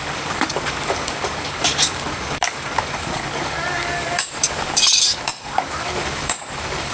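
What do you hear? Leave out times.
Hammers striking red-hot car-axle steel on an anvil.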